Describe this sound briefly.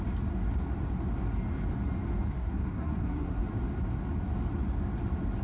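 Inside the cabin of a Boeing 737-900ER taxiing: a steady low rumble from its CFM56-7B engines at taxi power and the wheels rolling over the taxiway, with a faint steady whine above it.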